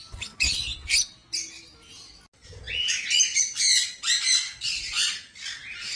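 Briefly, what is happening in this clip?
Small pet parrots squawking and chirping.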